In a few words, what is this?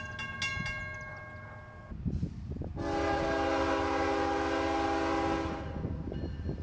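train horn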